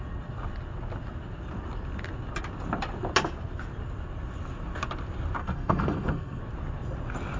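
Demolition debris (broken drywall and wood scraps) being dragged and pulled from a pickup truck bed: scattered scrapes and knocks, the sharpest about three and a half seconds in, over a steady low rumble.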